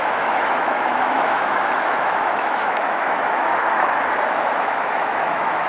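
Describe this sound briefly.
Steady urban road-traffic noise from cars passing on a busy street.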